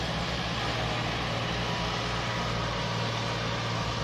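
Two Massey Ferguson diesel tractors, an MF 260 turbo hitched ahead of an MF 375, running together at a steady, loud pull under heavy load against a stuck sugarcane trolley. The MF 375's clutch plate has failed and its power is gone.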